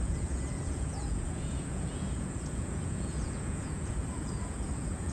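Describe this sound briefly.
Evening outdoor ambience: a steady high-pitched insect drone with scattered faint bird chirps, over a low continuous rumble.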